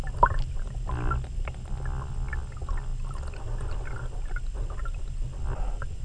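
Underwater noise: a steady low rumble with scattered clicks and short squeaks.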